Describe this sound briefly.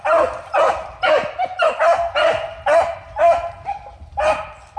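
Beagle pack baying while running a rabbit on its trail.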